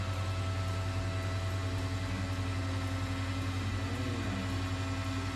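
Flatbed tow truck's engine running steadily at a raised idle, a low drone with a fast, even pulse, while the winch pulls a car up the tilted bed.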